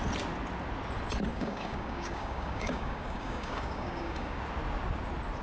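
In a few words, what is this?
magnet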